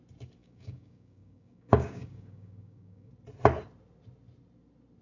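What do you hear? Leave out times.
Plastic knife chopping through raw potato and striking a plastic cutting board.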